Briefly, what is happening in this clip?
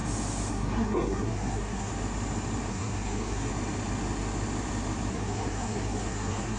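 Diesel engine of an HST's Class 43 power car idling at the platform with a steady low hum.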